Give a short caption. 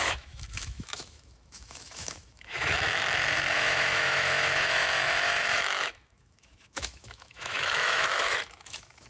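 Hercules 20V brushless cordless reciprocating saw with a 12-inch carbide-tipped pruning blade, cutting through tree limbs. It stops and starts in four short runs.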